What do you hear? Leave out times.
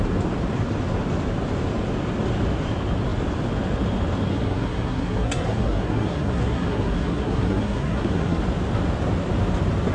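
Shopping-centre escalator running with a steady low rumble.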